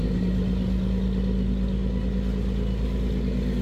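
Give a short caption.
City street traffic rumble with a motor vehicle's engine droning steadily close by.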